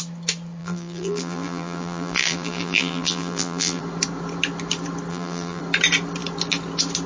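Opened tin cans of condensed cream of celery soup being emptied into a stainless steel mixing bowl: scattered sharp taps and knocks of metal on metal as the cans are handled and shaken out over the bowl. A steady low hum runs underneath.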